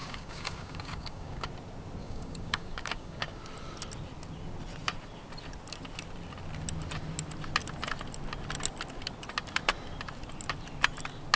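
Hand tools clicking and snapping at close range as wire strippers and a small driver work the wire terminals of a Tesla Wall Connector: irregular sharp clicks, several a second at times, over a steady low hum.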